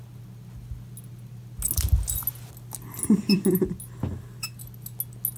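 Metal ID tags on a dog's collar jingling and clicking in bursts as the dog mouths a tennis ball, with a few soft thumps, over a steady low hum. A short low vocal sound comes about halfway through.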